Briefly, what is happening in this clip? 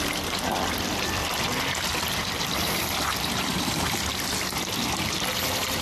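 Steady water-like trickle with scattered small splashes and bill clicks from Muscovy ducks dabbling and drinking in a shallow muddy puddle.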